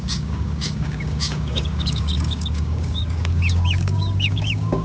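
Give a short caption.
A brood of ducklings peeping in short, high chirps, with scattered sharp clicks and taps as they feed at the dishes, over a steady low rumble.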